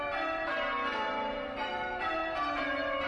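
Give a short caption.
Church bells change ringing: a steady, unbroken run of strikes, the bells sounding one after another in shifting order.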